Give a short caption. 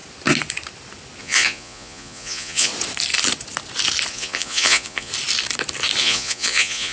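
Thin plastic heart-shaped slime tubs being handled and squeezed while soft slime is pulled out of them by hand: crinkling and soft tearing, broken by sharp clicks of the plastic.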